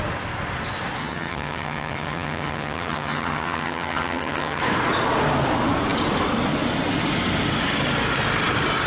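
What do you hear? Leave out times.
Road traffic passing.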